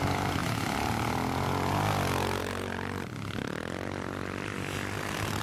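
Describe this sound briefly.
Many Yamaha Ténéré adventure-motorcycle engines idling and revving together in a dense drone.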